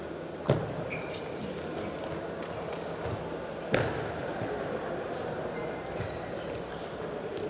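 Table tennis ball strikes: a few sharp clicks of the celluloid-type ball on bats and table, the loudest about half a second in and about three and a half seconds in, over the steady background noise of a large hall.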